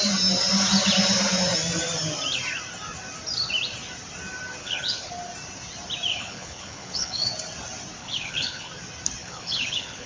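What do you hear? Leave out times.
Small quadcopter drone's propellers whining steadily as it sets down.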